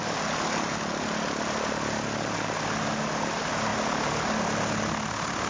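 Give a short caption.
Light single-engine propeller aircraft running at low power as it taxis past, a steady engine and propeller drone.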